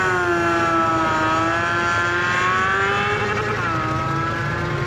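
Drag-racing motorcycle engine held at high revs, a steady high engine note that sags slightly and dips briefly about four seconds in before picking back up.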